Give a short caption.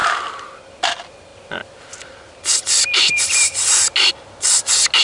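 Beatboxing.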